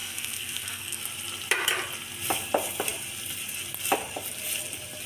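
Chopped onions sizzling in hot oil in a pot as they are stirred, with a spatula knocking against the pot a few times.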